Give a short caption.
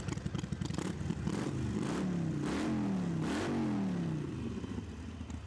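Harley-Davidson Forty-Eight's 1200 cc V-twin idling with a deep, muffled exhaust note through its new exhaust system.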